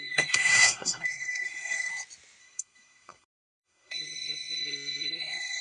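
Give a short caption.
Traxxas TRX-4M Ford F-150 RC crawler's electric motor giving a steady high-pitched whine as it crawls at low speed, with a couple of brief knocks from the truck on the cardboard course.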